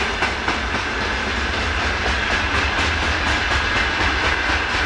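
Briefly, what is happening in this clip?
Freight container wagons rolling past: a steady rumble of wheels on rail with repeated clicks over the rail joints and a steady high ringing tone.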